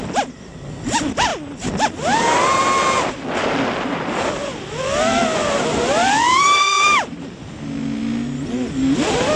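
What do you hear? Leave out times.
FPV mini quad's electric motors whining, their pitch sweeping up and down with the throttle and dropping away sharply several times, over rushing wind noise on the quad's onboard camera.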